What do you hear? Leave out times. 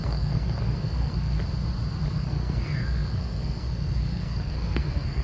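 A steady high-pitched drone of insects over a low rumble.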